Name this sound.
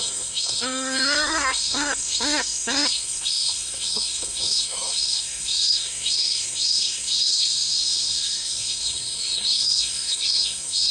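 insects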